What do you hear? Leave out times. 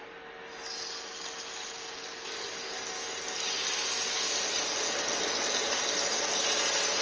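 Scallops sizzling as they are laid into hot oil in a frying pan.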